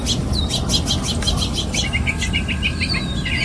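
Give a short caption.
Wild birds chirping and calling: scattered short chirps.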